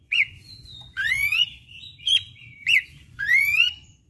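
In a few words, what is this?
babbler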